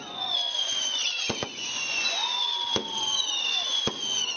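Fireworks going off: several sharp bangs, two in quick succession near the middle, over a constant chorus of high whistles that slowly fall in pitch.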